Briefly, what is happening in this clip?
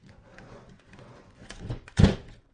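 Scattered small clicks and taps of hand tools working at a stubborn stripped screw in an RC truck's suspension.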